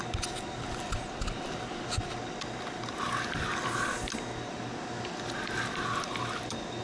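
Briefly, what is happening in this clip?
Spinning rod and reel being handled in a plastic kayak: scattered clicks and knocks from the reel and rod.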